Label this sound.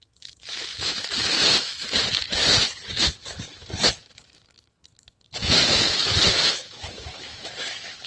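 plastic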